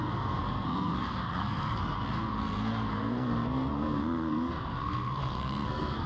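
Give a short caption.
Kawasaki KX450's four-stroke single-cylinder engine revving hard and backing off again and again as it is ridden around a dirt track, its pitch rising and falling through the turns, heard from a helmet-mounted camera.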